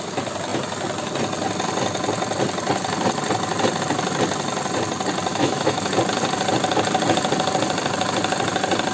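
Sewing machine running steadily at speed, its needle stitching rapidly through layered cloth in a fast, even run of stitches while curving decorative lines are sewn into a salwar cuff.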